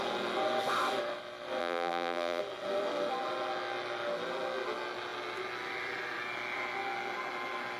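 Armstrong regenerative radio receiver running on a transistorised X99 tube substitute, giving out noisy reception: loud static and hiss with faint steady tones and faint station audio underneath. The level drops near the end.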